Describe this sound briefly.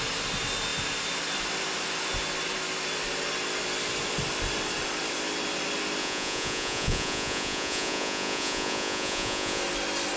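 Countertop blender running steadily at full speed as it blends a protein ice cream mix, a loud even whir.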